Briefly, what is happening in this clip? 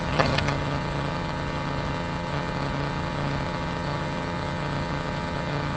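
Steady electrical mains hum and buzz.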